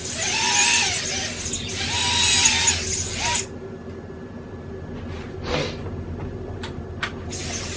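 Brushless motors of a small ducted FPV quadcopter whining at high pitch, the whine wavering up and down as the handheld drone is swung about, then cutting out suddenly about three seconds in: the motors stopping during acrobatic motion in air mode. Short spurts of motor noise and a few clicks follow.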